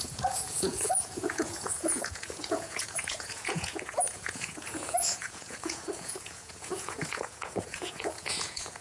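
German shorthaired pointer puppies nursing, heard faintly: many small wet suckling clicks and smacks, with brief high squeaks and whimpers from the pups.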